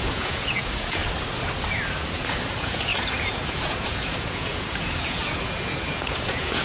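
Rural outdoor ambience: a steady low rumble with faint short bird chirps and a few sharp clicks, the loudest about a second in and a small cluster near the end.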